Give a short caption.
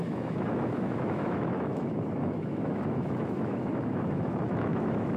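Wind rushing over the microphone on a moving motorbike.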